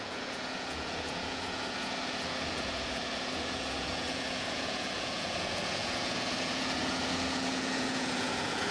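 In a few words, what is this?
tractor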